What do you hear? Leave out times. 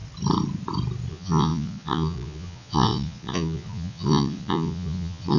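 Domestic tabby cat purring.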